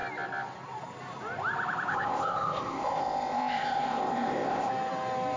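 Fire engine's siren giving a brief rapid yelp about two seconds in, then a long steady blast of its horn, several tones held together, from about three seconds to the end.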